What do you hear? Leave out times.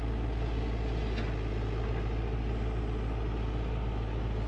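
Takeuchi TB325R mini excavator's diesel engine running at a steady pitch as the machine digs and moves soil with its bucket.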